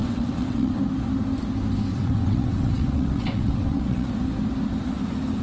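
Diesel engine of a Doosan DX300LCA crawler excavator running steadily, a constant low drone.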